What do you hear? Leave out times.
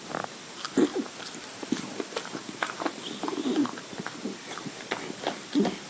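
Beagle chewing a hard dog chew: irregular small crunches and clicks of teeth.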